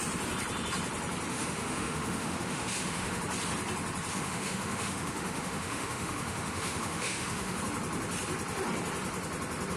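Engine-driven concrete mixer running steadily with its drum turning, with a few sharp knocks and clatters as material is tipped in.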